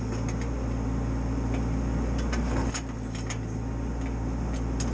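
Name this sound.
hydraulic breaker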